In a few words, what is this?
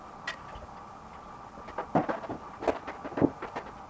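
handlebar parts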